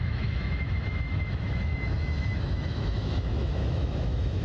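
Stratolaunch Roc's six turbofan jet engines running loud and steady as the giant twin-fuselage aircraft rolls along the runway, with a thin high whine that drifts slightly lower and fades about two and a half seconds in.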